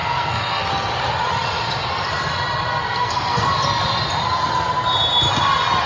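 Volleyballs being struck and bouncing in a large, echoing sports hall, a few sharp thuds spread through the rally, over the steady hum and chatter of a busy multi-court gym.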